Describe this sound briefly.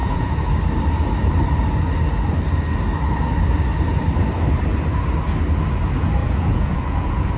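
Running sound inside a JR West 225 series 100-subseries motor car at speed: a heavy, steady rumble of wheels on rail, with a steady whine from the Toshiba IGBT VVVF inverter and traction motors.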